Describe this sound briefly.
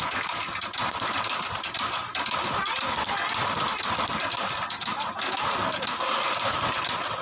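Semi-automatic cashew cutting machine running.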